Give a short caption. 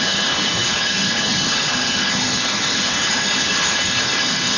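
High-speed 24,000 rpm spindle of a UGINT PT 400S CNC machining center milling a metal block with an end mill: a steady high-pitched whine over hiss.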